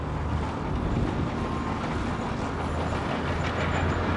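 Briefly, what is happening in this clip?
Large crawler bulldozer's diesel engine running steadily while the machine works earth and stone, with a dense clatter of knocks over the drone.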